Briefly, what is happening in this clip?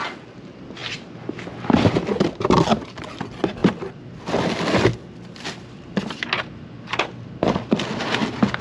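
A cardboard shipping box torn open by hand, and its crinkled kraft-paper packing rustled and pulled about: a run of irregular tearing, crackling and crinkling noises, some short and some drawn out.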